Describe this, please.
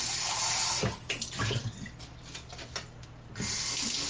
Sound effects > Objects / House appliances
Making lunch
The sound of me making myself a salad for lunch. Includes washing dishes, chopping, etc.
cooking, field-recording, plates, kitchen, dishes